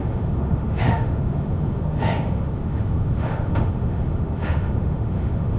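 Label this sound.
breathing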